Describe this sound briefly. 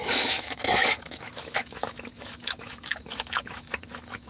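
A person chewing a mouthful of raw beef tartare with abalone and pear close to the microphone: many small wet mouth clicks and crunches.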